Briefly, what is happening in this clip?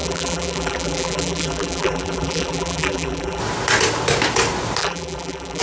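Typing and clicking on a MacBook laptop's keyboard and trackpad: scattered soft key clicks.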